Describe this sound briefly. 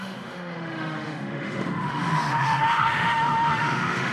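Several circuit cars lapping a track, their engines revving up and down through the gears as they take the bends, with tyres squealing at times.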